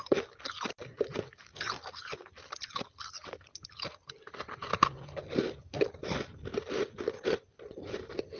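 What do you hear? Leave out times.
Close-up crunching and chewing of mouthfuls of refrozen, powdery freezer frost: dense, crisp crunches, with a couple of brief pauses.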